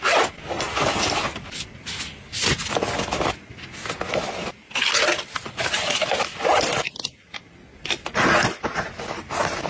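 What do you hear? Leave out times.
Close handling noises of packing: cosmetic cases and fabric and mesh toiletry pouches being picked up, rustled and set down, with short scrapes and clicks in irregular bursts.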